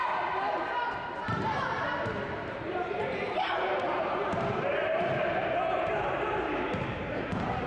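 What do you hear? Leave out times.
Basketball being dribbled and bounced on an indoor court during play, with players' and spectators' shouts, all echoing in a large sports hall.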